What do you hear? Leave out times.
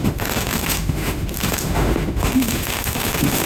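Crisp crust of a sourdough Maltese loaf crackling and cracking as the loaf is torn open by hand.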